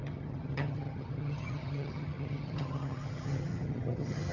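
Low, steady motor hum, such as an engine running, getting louder about three seconds in, with a few faint clicks.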